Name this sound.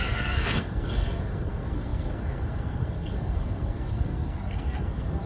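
outdoor ambience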